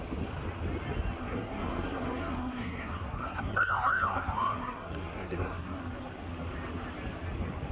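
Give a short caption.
Wind on the microphone over a low steady engine drone.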